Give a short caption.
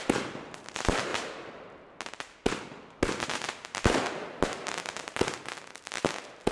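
Argento Kanji fan-cake firework battery firing.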